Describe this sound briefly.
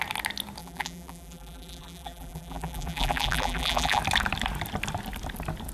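Wire whisk stirring a thick cream cheese mixture in a glass bowl as melted gelatine is drizzled in.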